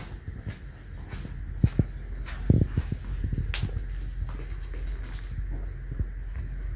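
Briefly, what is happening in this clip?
Handling of a Sager traction splint as an ankle harness strap is looped onto the hook at its bottom end.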